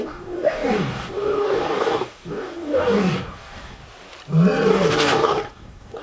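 A big cat roaring in a series of calls, about one every two seconds, each rising and falling in pitch.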